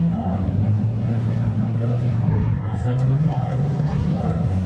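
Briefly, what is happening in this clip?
Several demolition derby compact cars' engines revving hard and rising and falling in pitch as the cars ram each other, with a few sharp crunches of impacts. Voices shout over the engines throughout.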